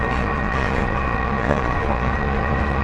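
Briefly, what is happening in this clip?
Interior running noise of a Class 458/5 electric multiple unit at speed: a steady rumble of wheels on rail with a steady electric traction whine in several pitches. A few clacks come from the wheels over rail joints.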